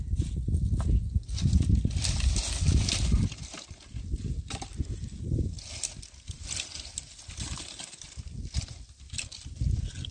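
Dry branches and twigs rustling, scraping and snapping as they are pulled from a brush pile. A heavy low rumble fills the first three and a half seconds, then only scattered crackles and clicks remain.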